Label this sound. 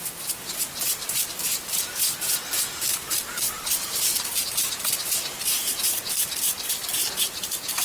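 paintbrush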